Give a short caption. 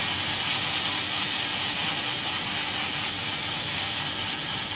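Steady, even hiss with no distinct events, strongest in the upper range, like background noise of a recording.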